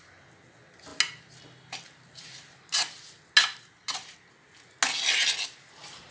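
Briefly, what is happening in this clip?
A spoon clinking and scraping against a bowl while mixing raw chicken in its spice marinade.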